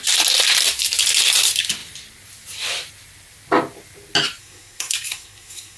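Hand-handling noise on a wooden desk: about two seconds of rustling and crinkling, then near quiet broken by a few short, light knocks as tools are picked up and set down.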